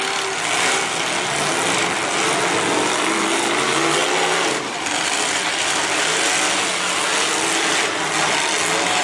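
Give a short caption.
Several demolition derby cars' engines running and revving, rising and falling in pitch, as the cars push and ram one another, with a few short knocks of impacts.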